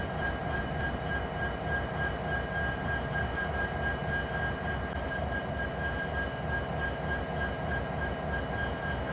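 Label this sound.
diesel locomotive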